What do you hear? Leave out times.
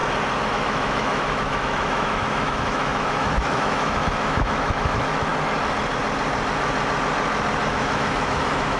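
Caterpillar 988H wheel loader's diesel engine idling steadily, heard from up on the machine.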